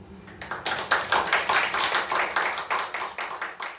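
A small audience applauding, starting about half a second in and dying away near the end.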